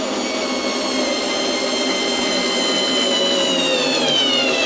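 Parkside PAS D5 4 V cordless screwdriver's motor and gearbox whining steadily while driving a wood screw into fir. The pitch drops over the last second as the screw tightens, then the motor cuts off suddenly as its overload protection trips.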